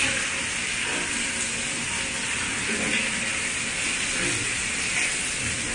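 Fish pieces frying in a shallow pan of hot oil: a steady, quiet sizzle.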